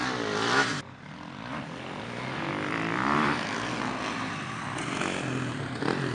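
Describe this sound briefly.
2008 Ford F-350's 6.4L Powerstroke twin-turbo V8 diesel running, its engine pitch rising and falling.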